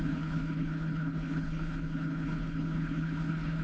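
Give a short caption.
Motorcycle engine running at a steady cruise, a constant drone mixed with wind and tyre noise.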